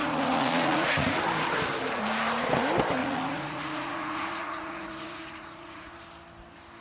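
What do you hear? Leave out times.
BMW E90 drift car's engine held at high revs while its rear tyres squeal and smoke in a long slide.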